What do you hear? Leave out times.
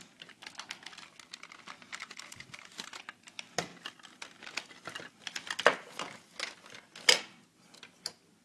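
Hard plastic clicking and clacking as the parts of a large Ultimate Bumblebee Transformers figure are folded, turned and snapped into place by hand, with irregular small clicks throughout.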